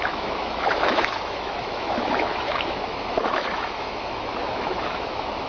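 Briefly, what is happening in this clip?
River water running and splashing over stones: a continuous rush with irregular louder splashes.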